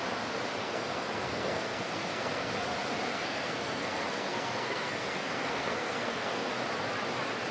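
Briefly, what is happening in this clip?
Steady rushing background din of a large sports hall, with indistinct voices mixed in.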